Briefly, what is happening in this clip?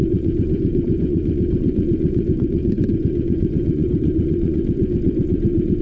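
A small boat's engine running steadily at a constant speed, with a rapid, even pulse.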